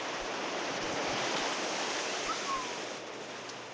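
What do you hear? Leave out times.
Nor'easter storm noise: a loud, steady rush of wind and moving floodwater, with wind buffeting the camcorder microphone.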